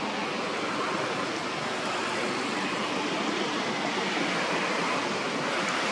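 A steady rushing noise, even and without distinct events, growing slowly louder.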